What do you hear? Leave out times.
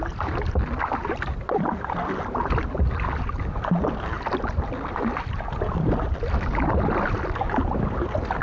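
Kayak paddling: the paddle blades dipping and splashing in the water stroke after stroke, in an irregular run of small splashes and drips.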